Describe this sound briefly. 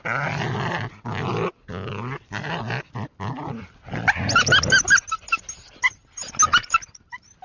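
Coyotes growling and snarling in rough, irregular bouts.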